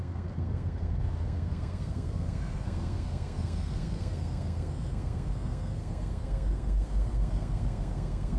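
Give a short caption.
Steady low rumble of heavy machinery engines at a construction site, where a crawler crane is holding up a tall rebar cage.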